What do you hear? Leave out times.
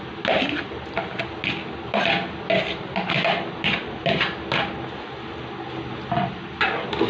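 Metal spatula scraping chopped banana blossom out of a plastic basin into a wok of coconut-milk broth.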